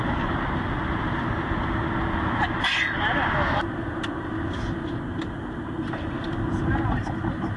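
Steady road and engine noise inside a moving car's cabin, with a brief sharp burst of noise about two and a half seconds in.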